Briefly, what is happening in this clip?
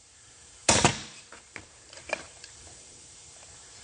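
Metal parts of an electric brake motor being handled and set down on a workbench during disassembly: irregular clunks, knocks and clinks in scattered bursts.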